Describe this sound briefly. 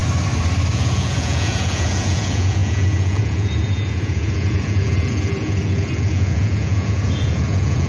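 Steady road traffic noise from cars, scooters and trucks passing close by, with a constant low engine hum.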